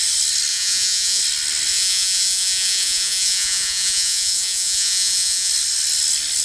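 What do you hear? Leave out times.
Tornador compressed-air cleaning gun blasting air into car carpet: a loud, steady hiss, with a faint hum coming and going underneath.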